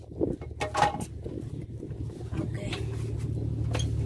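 A boat's engine running: a low, steady hum that grows louder over the last couple of seconds.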